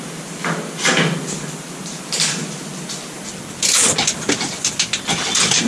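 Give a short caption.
Hand work on metal and plastic parts.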